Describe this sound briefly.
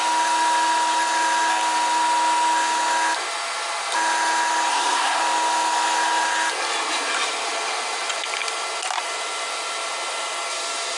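Wood lathe motor running with a steady whine in three stretches, each starting and stopping abruptly, while a finish is buffed onto the spinning bowl. While the lathe is stopped there are a few sharp clicks of handling.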